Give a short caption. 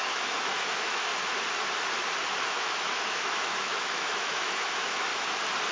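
Shallow river rushing over a rocky riffle: a steady, even hiss of running water.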